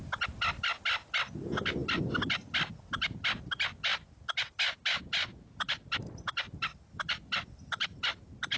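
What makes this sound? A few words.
partridge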